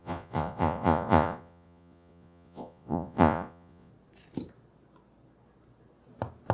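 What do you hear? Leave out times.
Mallet blows on a four-prong stitching chisel, punching stitching holes through a leather strip.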